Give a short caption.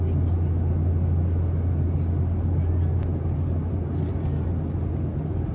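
Steady drone of a jet airliner's cabin in flight: turbofan engines and airflow noise.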